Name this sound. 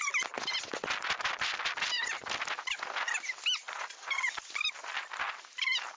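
birds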